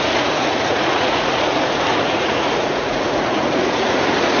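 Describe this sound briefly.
Long G scale model freight train rolling past close by.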